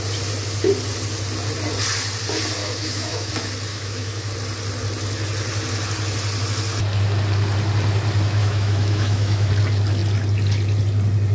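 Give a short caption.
Spiced masala sizzling and frying in a blackened wok, stirred and scraped with a metal spatula, over a steady low hum.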